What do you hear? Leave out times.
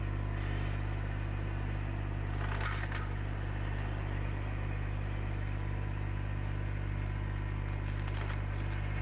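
Bobcat E35 mini excavator's diesel engine running steadily at high revs, driving a Baumalight CXC530 hydraulic mower head that crackles and splinters as it shreds tree limbs, with sharp cracks of wood several times.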